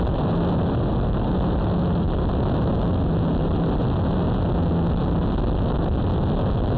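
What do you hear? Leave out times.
Blade 350 QX quadcopter's four brushless motors and propellers, heard from the drone's own onboard camera while it hovers: a loud, unbroken drone with a hum that wavers slightly in pitch.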